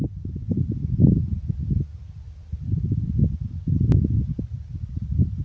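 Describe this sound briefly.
Wind buffeting the microphone.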